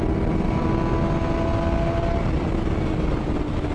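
600cc sportbike's inline-four engine held at steady revs under heavy wind rush, as heard riding on the bike; its pitch eases slightly near the end.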